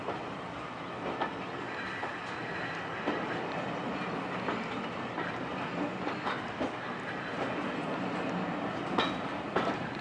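Heritage railway carriage wheels rolling over rail joints and points, a steady rumble broken by irregular clicks and clacks, with one sharper clack about nine seconds in.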